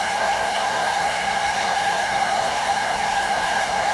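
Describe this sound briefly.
Hair dryer running steadily: an even blowing rush with a constant motor whine over it.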